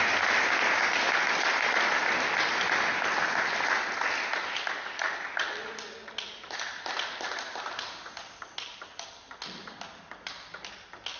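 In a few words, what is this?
table tennis ball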